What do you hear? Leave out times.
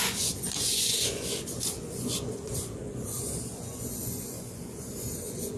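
Pencil scratching lightly on drawing paper as drop outlines are sketched, with a few louder rustles of the paper sheet sliding on the table.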